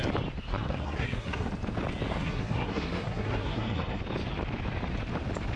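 Wind buffeting a GoPro camera's microphone: a steady, fluttering low noise.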